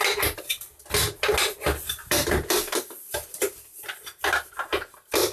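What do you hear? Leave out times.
Irregular plastic clicks, knocks and rattles of a Tetra EX 800 Plus canister filter's motor head and canister being handled and fitted together by hand.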